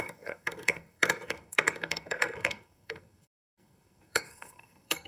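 A metal teaspoon stirring tea in a porcelain teacup, clinking rapidly and unevenly against the cup for about three and a half seconds. After a short pause come two more single sharp clinks, about a second apart.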